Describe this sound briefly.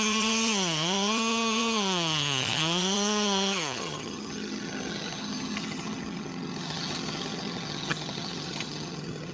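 Chainsaw at high revs cutting wood.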